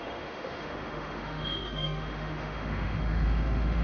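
Outdoor background noise with a low rumble that builds from about a second in and is loudest near the end. A brief high tone sounds about two seconds in.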